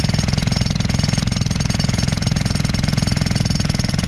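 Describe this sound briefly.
Bosch GSH16 corded electric breaker hammer running steadily, hammering rapidly as it breaks out a concrete curb.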